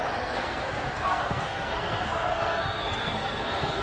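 Busy gymnasium hubbub: many overlapping voices echoing in a large hall, with balls thudding on the hardwood floor.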